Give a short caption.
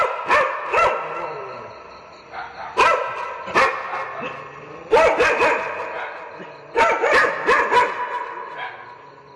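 Dogs barking in bursts of a few barks each.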